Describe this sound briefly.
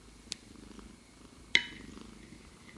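Cat purring, a steady low rumble throughout.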